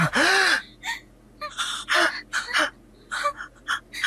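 A sharp gasp with a brief rising-and-falling cry, followed by several short, ragged breaths: an anime character's shocked gasping and panting.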